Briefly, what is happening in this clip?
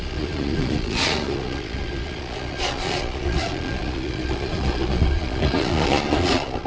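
NS Flirt electric multiple unit heard from the driver's cab, with a steady low rumble. Several short hissing, clattering bursts come through.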